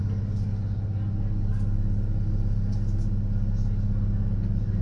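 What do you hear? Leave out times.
Diesel railbus heard from inside the passenger cabin while under way.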